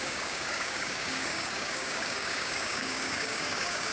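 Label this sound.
stream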